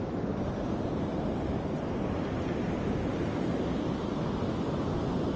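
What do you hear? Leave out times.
Steady surf washing against a rocky shore, with wind noise rumbling on the microphone.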